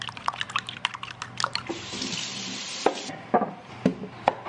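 Eggs being whisked in a ceramic bowl: rapid, irregular clicks of the utensil against the bowl for about two seconds. After a short hiss, a few separate knocks of a knife on a wooden cutting board follow.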